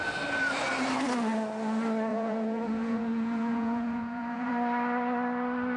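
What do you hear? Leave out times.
Rally car engines revving hard on a tarmac special stage, the pitch climbing and dropping back repeatedly as the drivers change gear, in several short passes cut one after another.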